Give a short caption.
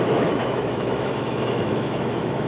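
Amtrak passenger train running on a siding: a steady rumble of wheels on the rails.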